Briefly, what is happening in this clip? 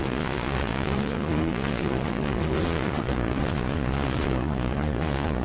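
Motocross dirt bike engine revving hard, its pitch climbing and dropping again and again as the rider accelerates and shifts or backs off, over steady wind and track noise.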